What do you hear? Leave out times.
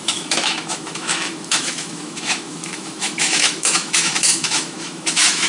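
Thermocol (polystyrene foam) airplane pieces being handled and pushed together by hand: irregular light clicks and rustles, over a steady low hum.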